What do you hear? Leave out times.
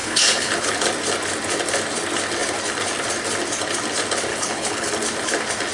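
A coconut being heated by 240 V mains current through electrodes in its shell, its liquid boiling under pressure near 2 bar, gives a faint, fast, even crackle.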